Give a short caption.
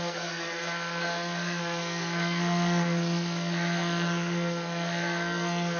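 Black+Decker mouse detail sander switched on and running against a wall, sanding down filled patches, a steady motor hum that wavers slightly in pitch. It starts suddenly as it is switched on.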